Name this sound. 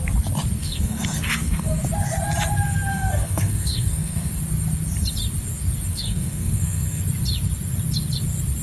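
rooster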